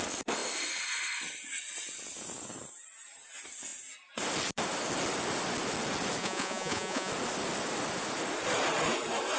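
CNC plasma cutter on stainless steel plate. The torch's air hisses with the arc off, then about four and a half seconds in the arc fires and cuts through the plate with a loud, steady hiss.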